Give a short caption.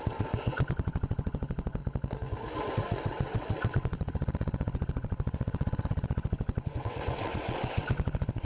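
Royal Enfield Classic 350's single-cylinder engine running with a steady, rapid train of exhaust beats.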